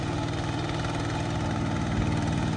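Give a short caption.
A two-wheel walking tractor's diesel engine running steadily as it works through rice-field mud.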